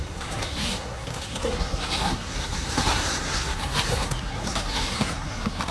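Metal coconut scraper with a wooden handle scraping the soft white flesh out of a husked coconut shell: a run of rough scraping strokes with a few sharp clicks near the end, over a steady low hum.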